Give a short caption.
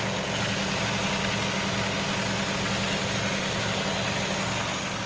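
Cummins X15 inline-six diesel engine idling steadily.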